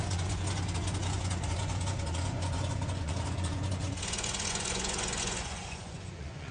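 Lifted square-body GM pickup on oversized mud tires, its engine idling steadily with a deep low hum. About two-thirds through, the engine sound drops away and a short hiss takes over, followed by a quieter stretch.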